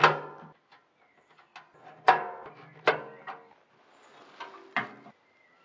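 Metal camp wood stove being handled and assembled: a series of sharp metal clanks as its parts knock together, each ringing briefly, about four loud ones among smaller knocks.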